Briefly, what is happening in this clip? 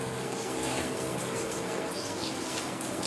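Garden hose spraying a thin jet of water onto a rubber patio mat: a steady splashing hiss, with a steady low hum underneath.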